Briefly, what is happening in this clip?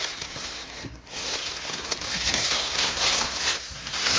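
Shoebox tissue paper crinkling and rustling as it is handled and pulled back.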